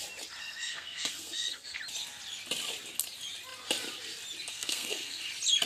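A metal spatula scraping and knocking irregularly against a metal karahi as crumbled dried colostrum milk is stirred and roasted in ghee, while birds chirp.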